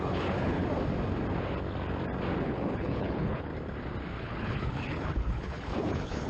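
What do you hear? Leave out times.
Paramotor trike's Vittorazi Moster two-stroke engine and propeller running steadily in flight.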